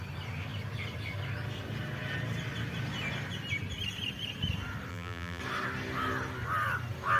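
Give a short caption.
Birds chirping and calling over a steady low background hum.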